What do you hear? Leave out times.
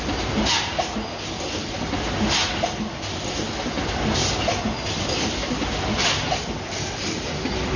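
Automatic pouch-filling packaging machine running: steady mechanical clatter.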